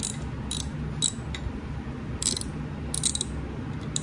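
Socket ratchet clicking in short runs as the handle is swung back for each stroke, several times. It is turning the speed sensor's retaining bolt out a little at a time through a swivel extension.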